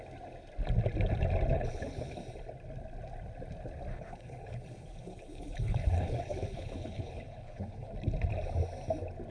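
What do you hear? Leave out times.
Scuba divers' exhaled breath bubbling out of their regulators, heard underwater.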